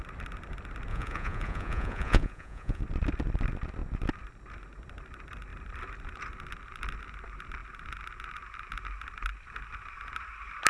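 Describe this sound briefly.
Mountain bike ridden fast down a bumpy dirt trail: continuous rattling, knocks and tyre noise as the bike jolts over the ground.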